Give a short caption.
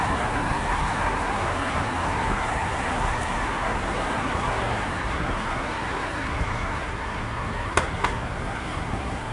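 Steady city road traffic, with cars and other vehicles passing along the street.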